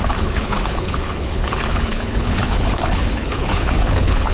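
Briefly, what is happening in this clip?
Tyres of a 2009 Nissan Altima Hybrid rolling over a leaf-strewn dirt and gravel track: a steady crunching hiss with scattered sharp ticks of small stones, and a heavy low rumble.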